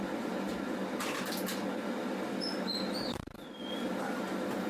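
Monzana hot-air fryer running, its fan giving a steady hum while it cooks. A few light clatters come about a second in, brief high squeaks around three seconds, and the sound drops out for a moment about three and a half seconds in.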